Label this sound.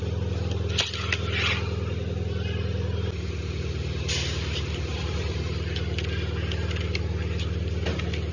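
mechanical hum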